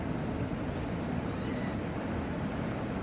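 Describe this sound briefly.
Surf breaking and washing up the beach in a steady rush, with a few faint, short, high bird chirps now and then.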